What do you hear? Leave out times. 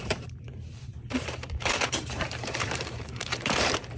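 Packaged school supplies (plastic-wrapped pen packs and notebooks) being shuffled and pushed aside by hand on a store shelf: irregular crinkling and rustling.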